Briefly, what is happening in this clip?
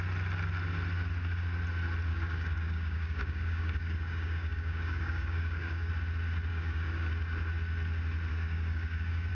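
Arctic Cat snowmobile running at a steady cruising speed, heard from on board: a loud, steady low engine drone with a constant higher whine over it.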